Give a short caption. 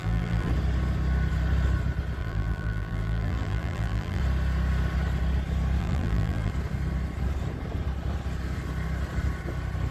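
Scooter being ridden steadily, its engine running under a heavy rush of wind and road noise.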